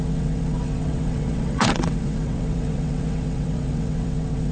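A single sharp knock about two seconds in, ringing briefly, over a steady low electrical hum.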